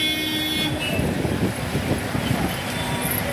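A car horn sounds for just over a second, then gives way to the noise of a crowd pressing around the cars.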